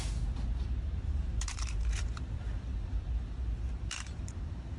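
Hard plastic circuit-breaker cases clicking and clattering against each other as they are handled over a basket of breakers. There is a click at the start, a short run of rattling clicks about two seconds in, and another click about four seconds in, over a steady low rumble.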